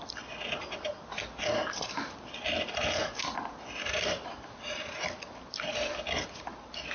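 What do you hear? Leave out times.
Hand carving gouge paring shavings from walnut.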